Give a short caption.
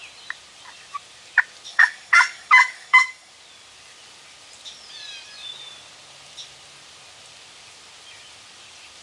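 Turkey yelping.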